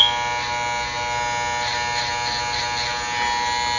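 Electric hair clippers buzzing steadily while cutting a stencilled design into short hair. A brief, sharp high-pitched blip sounds about a quarter second in.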